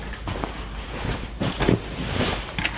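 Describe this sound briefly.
Pillows and bedding being handled: fabric rustling and rubbing, with soft irregular thumps as pillows are shaken and dropped onto the bed.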